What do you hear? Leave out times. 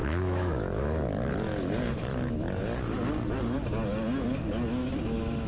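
KTM 250 two-stroke motocross bike engine racing, its pitch rising and falling again and again as the rider revs through gears and backs off for corners, heard from on the bike itself.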